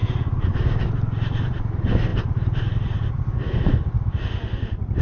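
KTM Duke 390's single-cylinder engine chugging at low revs as the motorcycle crawls over loose rocks, with brief rises in revs at about two and four seconds in and a louder one near the end.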